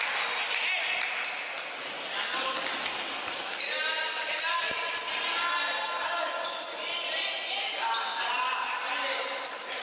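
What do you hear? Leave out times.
Basketball game sounds in an echoing gym: sneakers squeaking on the court and the ball bouncing, mixed with players' and spectators' voices.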